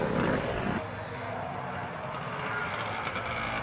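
Motocross bike engines running on the track, heard at a distance. A little after a second in, the sound changes abruptly and becomes duller.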